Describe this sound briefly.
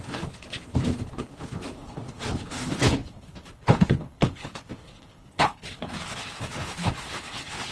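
A flattened cardboard box being handled: flapped, unfolded and laid down on the concrete floor, giving a series of sharp slaps and knocks with stretches of rustling and scraping.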